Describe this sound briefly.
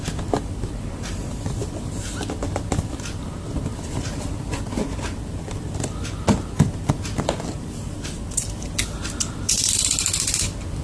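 Cardboard toy box being handled and opened.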